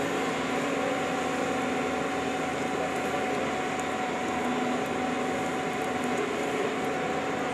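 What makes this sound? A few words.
machinery engine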